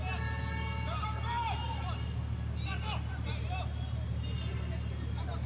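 Scattered voices calling out across a football pitch during play, over a steady low hum.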